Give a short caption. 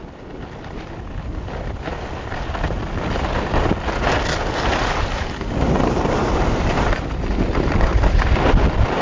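Wind buffeting the microphone of a camera carried by a skier.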